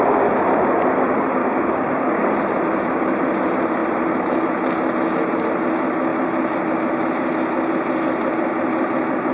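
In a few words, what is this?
truck engine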